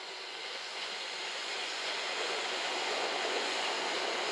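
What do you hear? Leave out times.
JR West 227 series electric train running on the line.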